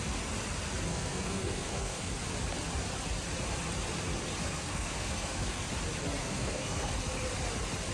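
A steady, even rushing noise with no distinct events, like air or water rushing.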